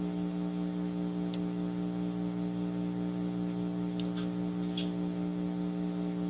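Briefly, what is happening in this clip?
Steady electrical mains hum with a faint buzz of evenly stacked tones, broken by a few faint ticks.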